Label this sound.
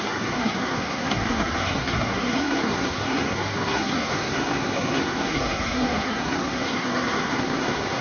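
deep frying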